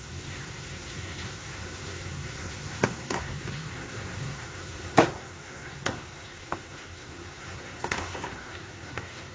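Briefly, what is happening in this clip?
Litti dough balls sizzling steadily as they fry in hot ghee, with several sharp clinks of a perforated metal skimmer knocking against the pan as they are turned and lifted out.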